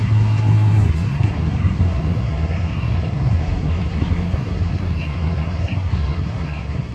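Steady low rumble of road traffic, with faint short bird chirps scattered through the middle.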